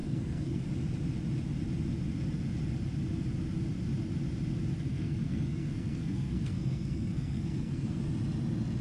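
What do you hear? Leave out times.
Steady low rumble of engine and airflow noise inside the cabin of a Boeing 777-300ER airliner on its descent.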